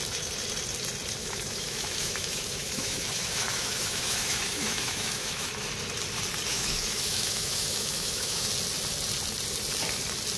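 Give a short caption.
Fried eggs and salmon sizzling steadily on a hot black iron griddle pan, with small crackles and pops.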